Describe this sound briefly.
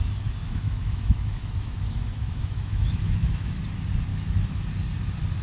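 Outdoor park ambience: a steady low rumble with faint, short bird chirps scattered throughout.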